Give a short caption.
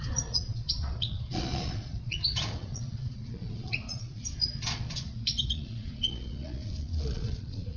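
European goldfinch giving scattered short chirps and twittering call notes, some sharp and high, with pauses between them. A few soft taps come in among the calls.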